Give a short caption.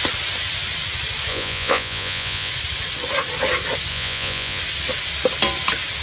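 Chopped pork sizzling in hot oil in a metal pot as it browns, stirred with a metal spatula that scrapes and clicks against the pot many times.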